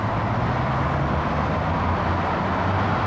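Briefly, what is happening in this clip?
Distant road traffic on a city avenue: a steady hum of tyres and engines.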